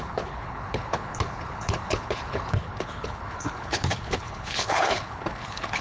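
Soccer ball being juggled and tapped off a foot: a string of irregular short thuds. A brief rustle comes about four and a half seconds in.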